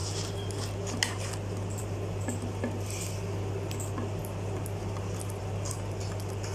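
Fischer's lovebirds pecking seed from a wooden table and a plastic feeder: irregular small clicks and taps of beaks on wood and plastic and seeds being cracked, over a steady low hum.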